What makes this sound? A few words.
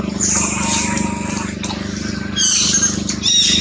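monkey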